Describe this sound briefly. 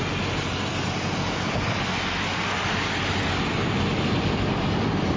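Steady rush of road and wind noise inside a moving car.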